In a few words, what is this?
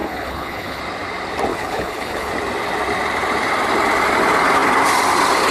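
diesel train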